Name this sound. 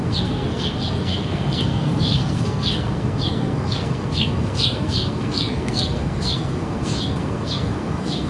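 bird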